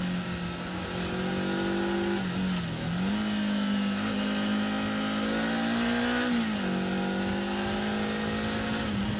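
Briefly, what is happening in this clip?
Suzuki GS 500's air-cooled parallel-twin engine pulling the bike along under steady throttle, with wind rush. The revs dip and climb again several times through the bends.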